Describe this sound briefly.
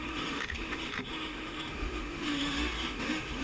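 Off-road motorcycle engine revving up and down over and over as the dirt bike climbs a rough trail, with frequent sharp knocks and clacks from the bike jolting over rocks and ruts.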